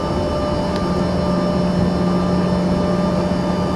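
Cabin noise of an Embraer ERJ-145 taxiing, heard from inside the cabin: the steady low hum and thin high whine tones of its rear-mounted Rolls-Royce AE 3007 turbofans, over a steady rush of air.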